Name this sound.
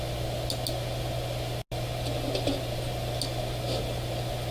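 computer mouse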